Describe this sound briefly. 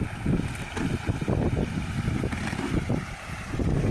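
Wind buffeting the microphone in uneven low gusts. Under it come a few short snips as scissors cut through packing tape on a cardboard shipping box.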